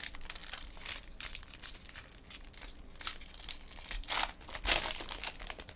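Foil wrapper of a Bowman Draft jumbo pack of trading cards being crinkled and torn open by hand, a run of rustling and tearing that is loudest about four and a half seconds in.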